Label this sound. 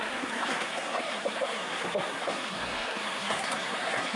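stream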